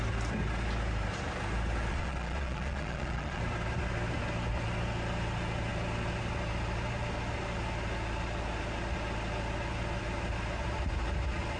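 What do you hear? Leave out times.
Mercedes E-Class cabriolet idling steadily, a low even hum, while its power soft top folds open.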